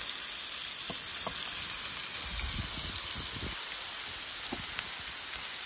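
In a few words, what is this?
frying pan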